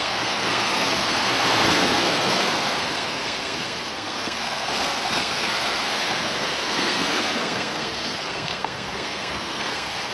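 Small sea waves washing onto the shore, mixed with wind: an even rush that swells and eases.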